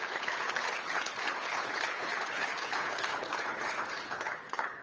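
Audience applauding: many hands clapping together, dying away near the end.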